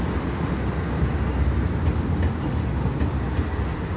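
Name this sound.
diesel train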